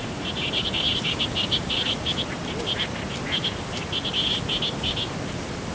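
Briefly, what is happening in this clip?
Frogs calling: bouts of rapid, high-pitched clicking trills that start and stop irregularly, over a steady background hiss.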